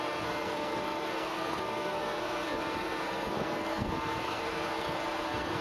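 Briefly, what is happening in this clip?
Steady machinery drone with several fixed tones from ship's deck machinery beside a freefall lifeboat's launching davit.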